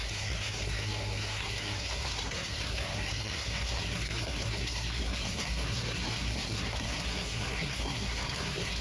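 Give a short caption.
Running water rushing steadily, with a low rumble underneath and fine splashy ticks throughout.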